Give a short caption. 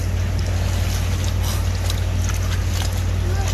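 A small engine running steadily with a constant low drone, with faint voices and scattered splashes over it.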